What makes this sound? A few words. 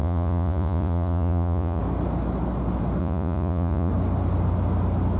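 engine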